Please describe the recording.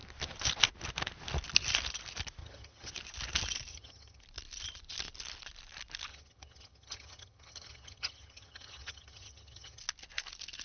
Sound effects > Objects / House appliances
Subject : My uncle fiddling his car keys in his hand while we were out to record the Brame. So this is in a field. Sennheiser MKE600 with stock windcover P48, no filter. Weather : Processing : Trimmed and normalised in Audacity.